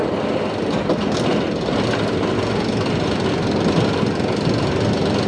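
Lift-hill chain of a Great Coasters International wooden roller coaster running steadily, a dense mechanical clatter as it pulls a train up the lift.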